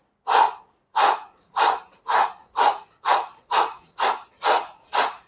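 A man's sharp, forceful exhalations in a steady rhythm of about two a second, one with each fast alternating knee drive toward the chest from a plank.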